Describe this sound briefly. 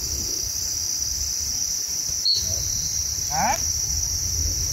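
Steady chorus of field crickets, with low wind rumble on the microphone.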